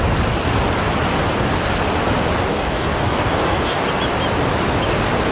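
Sea surf breaking and washing over rocky shore ledges, a steady rushing of water with a deep rumble.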